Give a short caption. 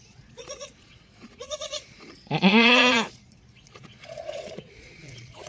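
Goat bleating.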